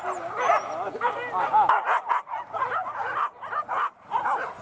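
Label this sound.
hunting dogs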